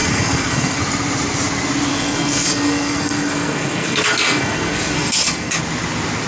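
Tyre-changing machine at work on a motorcycle wheel: a steady low motor hum, then two quick clusters of metal clinks against the rim about halfway through.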